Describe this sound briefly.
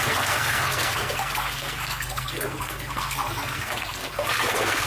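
Shallow water splashing and sloshing in surges as a person wades through a drained concrete catfish pond and scoops fish with a plastic basket, the catfish thrashing in the shallow water.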